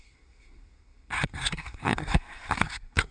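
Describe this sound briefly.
A few faint clicks.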